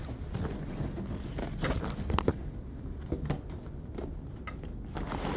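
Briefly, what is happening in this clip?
A fabric tote bag being handled and set down on a wooden table. There is rustling.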